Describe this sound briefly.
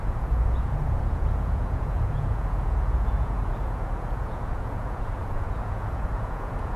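Steady low rumble of city traffic.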